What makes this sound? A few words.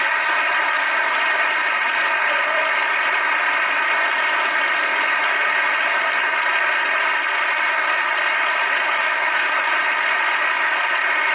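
applause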